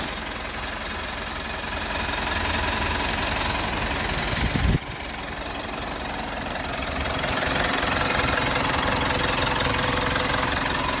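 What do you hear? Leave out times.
Mitsubishi Montero Sport's four-cylinder turbo diesel idling steadily and running normally after two months of sitting.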